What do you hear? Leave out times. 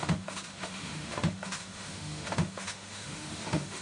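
Mechanical power press stamping sheet-metal strip in a progressive die.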